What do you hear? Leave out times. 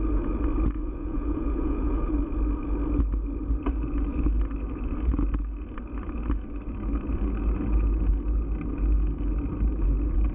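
Steady low rumble of wind buffeting a bike-mounted action camera's microphone, mixed with tyre noise on asphalt, while riding a bicycle along a paved trail.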